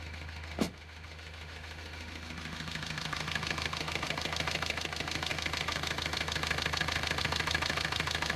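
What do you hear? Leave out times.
Ford Transit mk7 2.2 TDCi four-cylinder diesel engine running with a persistent knock.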